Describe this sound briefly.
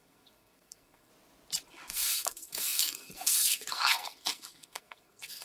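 Sheets of patterned paper and cardstock being handled.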